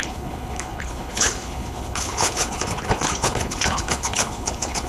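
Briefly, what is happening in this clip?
Close-miked chewing and biting of a chocolate cookie ice cream sandwich.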